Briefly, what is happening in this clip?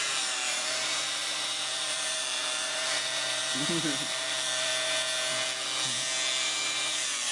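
Electric grinder with a cutoff wheel cutting through a motorcycle drive chain.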